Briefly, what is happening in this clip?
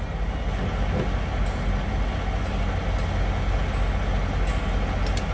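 Semi-truck diesel engine idling steadily, heard close up from between the cab and trailer.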